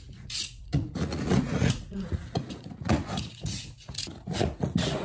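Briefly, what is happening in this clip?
Cardboard delivery box being opened by hand: packing tape torn off and flaps pulled open, a run of irregular rips, scrapes and knocks.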